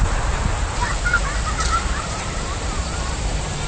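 Birds calling in the distance: a run of short, wavering calls starting about a second in and lasting a couple of seconds, over a steady low wind rumble on the microphone.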